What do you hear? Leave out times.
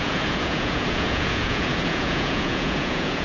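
Steady rush of water pouring over a concrete weir into a foaming, churning pool below.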